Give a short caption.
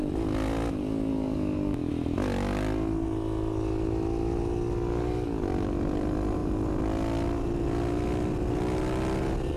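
Yamaha Raptor 700's single-cylinder engine revving up and down under throttle as the ATV is ridden, its bald tires spinning on grass without traction.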